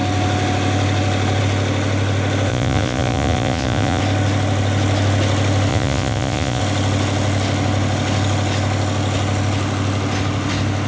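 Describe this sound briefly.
Alsthom AHK diesel-electric locomotive running under power as it hauls a loaded ballast hopper train past, a deep steady engine hum with its pitch rising slowly.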